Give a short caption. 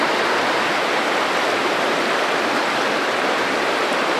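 Steady rushing of a river flowing past.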